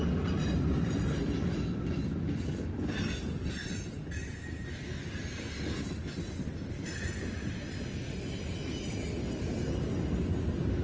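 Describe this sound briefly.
Freight cars (covered hoppers and tank cars) rolling past on a curve: a steady heavy rumble of steel wheels on rail, with high-pitched wheel squeal coming and going as the cars take the curve.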